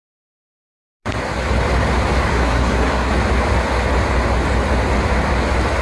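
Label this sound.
rumble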